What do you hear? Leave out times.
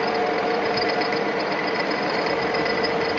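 Mechanical metal lathe running steadily under a cut, a steady whine of several tones over the machine's rattle, as the tool turns a steel workpiece.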